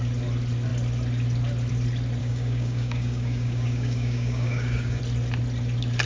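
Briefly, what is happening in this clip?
Steady hum and water trickle of running reef-aquarium equipment (pumps and circulating water).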